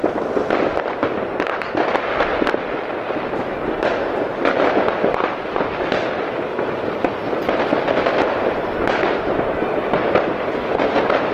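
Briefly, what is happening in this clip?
Many fireworks going off all over a town: firecrackers and rockets banging in a continuous barrage.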